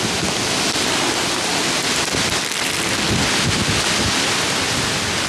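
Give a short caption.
Heavy hurricane rain pouring steadily as an even hiss.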